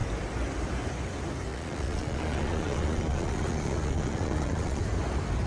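Choppy water washing and lapping against the rocks at the edge of a concrete jetty, a steady wash of surf, with wind rumbling on the microphone.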